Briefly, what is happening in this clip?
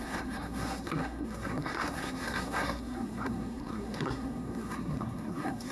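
A knife filleting yellow perch on a plastic cutting board: soft, irregular scrapes and taps of the blade against the board, over a steady low hum.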